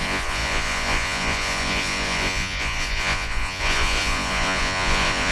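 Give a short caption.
Pressure washer cleaning concrete: a steady machine hum under the rushing hiss of high-pressure water from a spinning surface cleaner.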